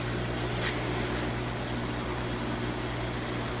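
Steady hum and hiss of running room machinery, such as air conditioning and aquarium pumps, holding at an even level. There are a couple of faint ticks in the first second.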